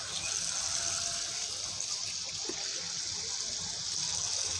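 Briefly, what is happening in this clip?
Tap water running steadily into a steel bowl of chopped cauliflower, potato and carrot, splashing over the vegetables as they are washed.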